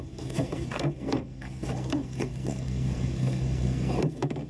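Clicks, knocks and rustling as the old, deteriorated convertible top cover and tack strip are handled, over a steady low hum.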